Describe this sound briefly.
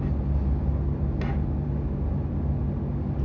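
A steady low mechanical hum.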